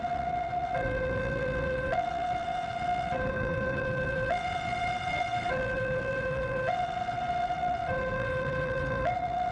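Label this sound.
level crossing alarm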